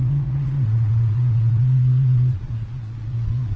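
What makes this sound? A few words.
vehicle engine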